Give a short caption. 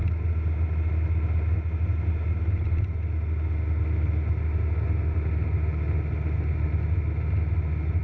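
Motorcycle engine running at a steady, even speed at low road speed, heard from a camera mounted on the bike, with a steady high whine above the engine note.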